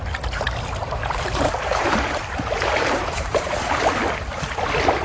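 Footsteps crunching and rustling through dry leaf litter and brush, a dense crackle with a step about once a second. It cuts off abruptly near the end.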